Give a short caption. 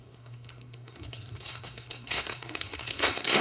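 Foil wrapper of a 2021 Panini Chronicles football card pack being torn open and crinkled by hand.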